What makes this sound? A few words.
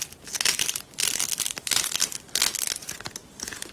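slime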